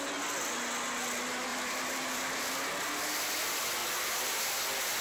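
Monster truck engine running in the arena, a loud, steady din with a held drone for a couple of seconds midway.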